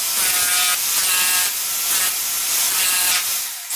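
Powerplus SDS-plus electric demolition hammer running against a plastered wall, chiselling out a cable channel. It makes a steady buzzing hammering in stretches of about a second, with a brief pause near the end.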